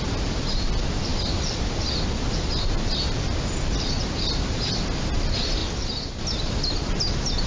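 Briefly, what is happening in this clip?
Outdoor ambience: a steady low rumble of wind.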